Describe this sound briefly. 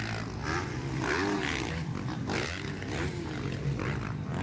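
Motocross dirt bike engines racing on the track, their pitch rising and falling over and over as the riders open and close the throttle.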